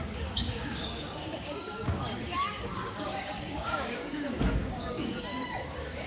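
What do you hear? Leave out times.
Basketball bouncing on a hardwood gym court amid the players' and spectators' voices, with the echo of a large hall.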